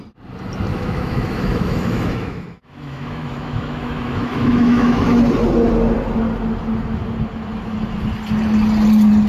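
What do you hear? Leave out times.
Heavy diesel trucks driving past on a highway, engines running over tyre and road noise, in several short clips that cut off abruptly.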